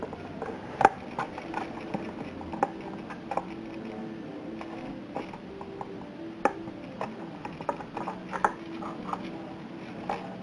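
Small servos in a model helicopter whirring in short spurts that step up and down in pitch, with scattered light clicks and taps from handling the airframe over a steady hiss.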